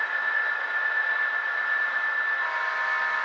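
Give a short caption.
Sound-equipped model diesel locomotive's horn sounding two long blasts, a short one and a final long one, the grade-crossing signal, played through its small onboard speaker. Under it runs a steady high-pitched whine and hiss.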